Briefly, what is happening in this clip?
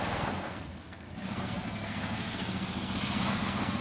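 GMC Yukon's engine running hard under throttle as its wheels spin in deep mud, with the hiss and splatter of mud and water thrown up behind.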